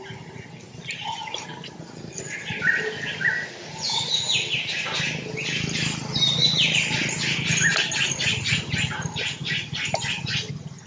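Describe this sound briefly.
Birds chirping: a few short high chirps.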